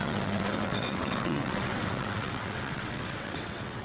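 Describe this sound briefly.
A motor vehicle driving past on the road.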